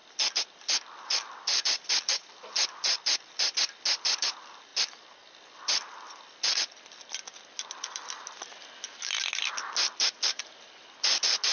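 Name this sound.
spray can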